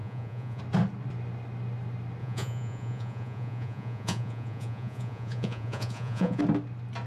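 Microwave oven door handled, with a loud clack about half a second in, followed by a brief high-pitched tone and, near the end, several knocks and clatter of a plate and crockery, over a steady low hum.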